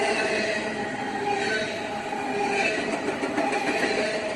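Double-stack intermodal container cars of a freight train rolling past close by: a steady, loud rumble of steel wheels on the rails.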